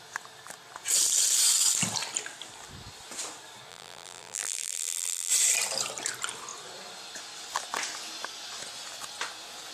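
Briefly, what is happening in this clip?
Toilet flushing.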